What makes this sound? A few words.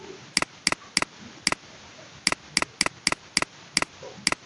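clicks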